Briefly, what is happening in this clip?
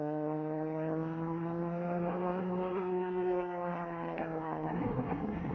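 Propeller-driven aerobatic monoplane's engine droning loudly in a smoke-trailing dive and low pass. Its steady tone bends slightly upward.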